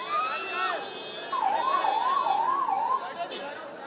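A warbling siren, rising and falling four times over under two seconds, cuts in about one and a half seconds in over a crowd shouting around a car.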